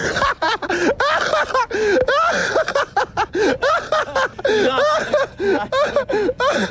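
Laughter in rapid, short, rising-and-falling bursts.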